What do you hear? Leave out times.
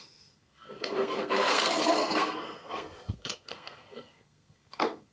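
Plastic Poké Ball figure stands being handled, slid and set down on a wooden table.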